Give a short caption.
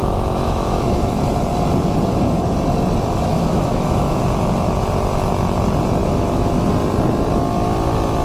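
Mega Moto 212 minibike's 212cc single-cylinder four-stroke engine running flat out on a top-speed run, geared with a 46-tooth rear sprocket, with steady wind rush on an on-board camera.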